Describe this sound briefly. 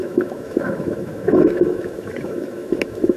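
Muffled underwater sound as picked up by a camera below the surface: a low water rush with irregular knocks and thumps from swimmers moving through the water.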